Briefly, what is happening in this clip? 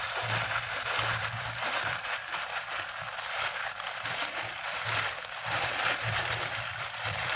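Thin plastic bag crinkling and rustling steadily as a hand kneads flour dough bait inside it.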